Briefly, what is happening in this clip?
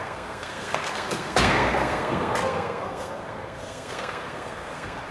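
Hard knocks against the rink boards during ice hockey play.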